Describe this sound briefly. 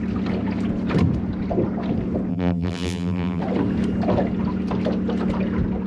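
Steady low hum of an electric bow-mount trolling motor holding the boat.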